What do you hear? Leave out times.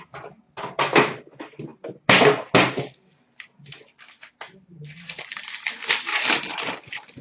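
Hockey card packaging being opened by hand: sharp crackles and rips of the box and its plastic and foil wrappers.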